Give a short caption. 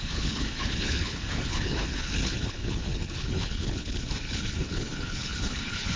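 SE&CR No 65 steam locomotive and its train arriving at low speed, with a steady heavy rumble of the engine and coaches on the track.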